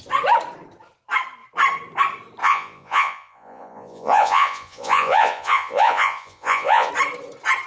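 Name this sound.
dog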